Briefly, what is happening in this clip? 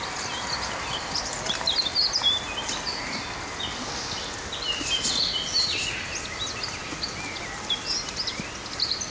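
Songbirds chirping and singing in scattered bursts over faint, steady outdoor noise, with a horse cropping and chewing grass close by.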